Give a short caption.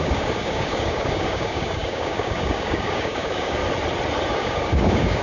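Sea waves breaking and churning over rocks, a continuous surf wash under heavy wind buffeting on the microphone that adds a low rumble.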